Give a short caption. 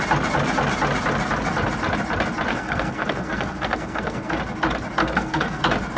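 1942 Kelvin K2 two-cylinder, 8¼-litre diesel engine running with a slow, even beat from its firing strokes.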